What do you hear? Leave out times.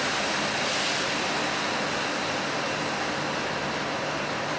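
Renfe Cercanías electric train standing at the platform, with a steady hum and hiss.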